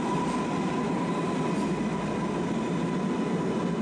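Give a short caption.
MARTA rapid-transit train pulling into an underground station: a whine that falls slowly in pitch as the train slows, over the steady rumble of wheels on the rails.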